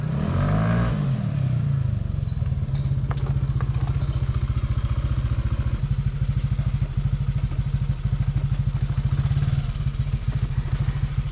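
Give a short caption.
Yamaha Aerox 155 scooter's single-cylinder engine through an aftermarket WF exhaust pipe.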